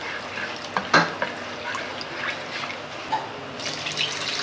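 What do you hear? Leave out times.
A metal spoon clinking and scraping against a non-stick wok while ketchup is stirred into hot oil, in irregular clacks.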